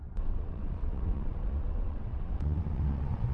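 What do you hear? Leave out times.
Steady road and engine noise of a car being driven, heard from inside the cabin: a continuous low rumble with a few light clicks.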